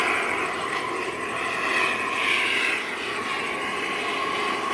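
Turbine-powered radio-controlled scale Hughes 500 model helicopter in flight: a steady turbine whine mixed with rotor noise, swelling and easing in loudness a few times as it moves across the sky.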